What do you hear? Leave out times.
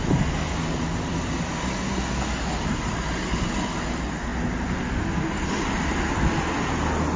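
Wind buffeting a phone microphone.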